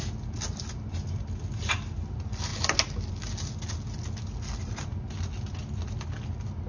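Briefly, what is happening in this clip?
Press-and-seal plastic wrap crinkling and crackling in short irregular bursts as it is pressed down and smoothed around the rim of a baking dish to make a tight seal.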